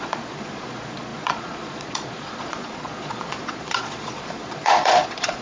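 Plastic battery cover being handled and fitted onto a ThermoPro TP65 wireless thermo-hygrometer's remote transmitter: a few light plastic clicks and taps, then two sharper clicks close together near the end.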